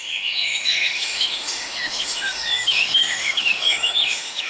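A dense chorus of small birds chirping and whistling at once: many quick, overlapping notes that rise and fall in pitch.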